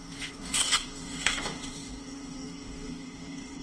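A few short pencil strokes scratching along a steel straight edge, over a paper template on thin birch plywood, in the first second and a half, then a faint steady electrical hum.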